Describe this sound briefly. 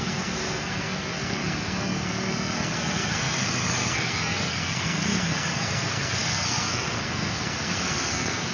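Steady road traffic noise, with vehicles passing and swelling now and then.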